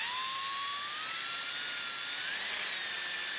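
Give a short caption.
Cordless drill spinning up and boring into a 3D-printed PLA part to make a hole for threaded rod.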